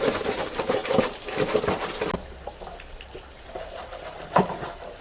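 Water splashing and running as clothes are washed by hand with soap. The splashing breaks off sharply about two and a half seconds in, leaving a quieter stretch with a single sharp knock near the end.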